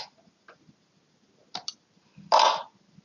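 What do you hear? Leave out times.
Short, sharp click sounds as moves are played in an online chess game on a computer.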